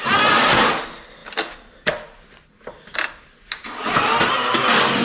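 Cordless battery-powered snowblower's electric motor spinning its auger in two runs, a short one at the start and a longer one from about four seconds in, with a few sharp clicks from the controls between them.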